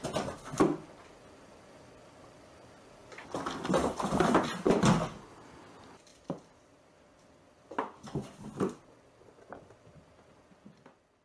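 Cardboard box knocked and scraped by a cat jumping in and scrambling about inside it, in separate bursts of thumps and scuffs. The busiest stretch comes about three and a half to four and a half seconds in, with single knocks later.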